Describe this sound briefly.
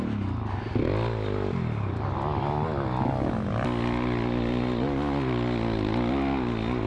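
MRF 140 pit bike's single-cylinder four-stroke engine under way off-road, revving up and dropping back again and again as the throttle is worked.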